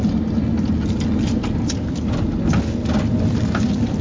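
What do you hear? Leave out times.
Steady engine and road rumble of a moving van, heard from inside the cabin, with scattered short clicks and crinkles throughout.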